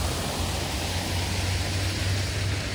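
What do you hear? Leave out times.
Artificial waterfall pouring over rock ledges: a steady rush of falling water.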